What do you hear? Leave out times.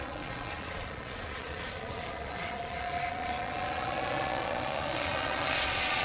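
Radio-controlled Tomahawk Futura model airplane flying past overhead.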